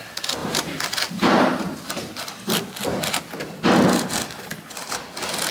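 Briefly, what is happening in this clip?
Carpet being worked and tucked by hand against the base of a pillar with a hand tool.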